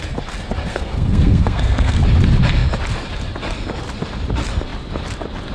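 A runner's footfalls on a dirt trail, repeating at a steady running pace. A low rumble of wind on the microphone swells in the middle and is the loudest sound.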